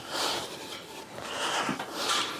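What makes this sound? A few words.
breathing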